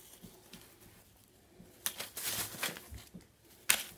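Wire cutters snipping through the wire stem of an artificial flower: a second of rustling handling, then one sharp click near the end.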